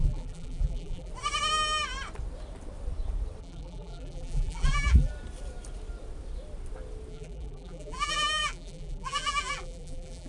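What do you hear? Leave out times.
Goats bleating.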